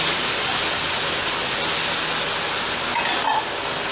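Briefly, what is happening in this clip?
Sponge gourd curry simmering and bubbling in a metal kadai, a steady hiss throughout.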